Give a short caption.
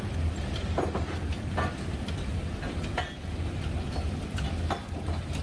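Steady low drone of forging-shop machinery.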